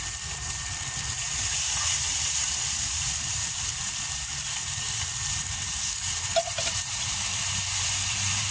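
Onions and tomatoes frying in a pan, a steady sizzle over a low rumble, with a single clink of a metal spoon about six and a half seconds in.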